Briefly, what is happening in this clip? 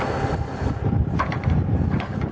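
Log truck's hydraulic knuckleboom loader running as the boom slews and the grapple works, with the truck's diesel engine running steadily to drive the pump. A few sharp metal clicks and clanks from the loader's joints and grapple.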